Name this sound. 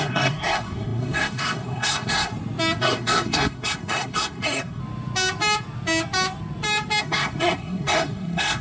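vehicle horn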